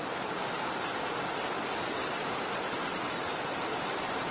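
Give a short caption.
Steady rain falling, an even unbroken hiss with no single drops standing out.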